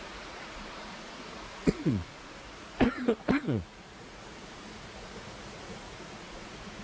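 A man coughing close to the microphone: one cough about one and a half seconds in, then a short run of three coughs a second later, each with a falling voiced tail. He had said he feels a cold coming on. A steady hiss runs underneath.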